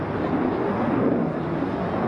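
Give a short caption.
Avro Vulcan jet bomber flying past, its four Rolls-Royce Olympus turbojet engines making a loud, steady rumble.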